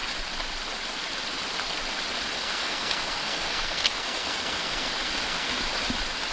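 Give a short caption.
Steady rush of flowing water from a stream or river running close by.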